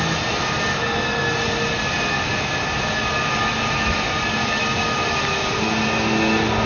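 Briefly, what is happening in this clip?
Floor sanding machine running steadily, a continuous whine with a few constant high tones over a wash of noise.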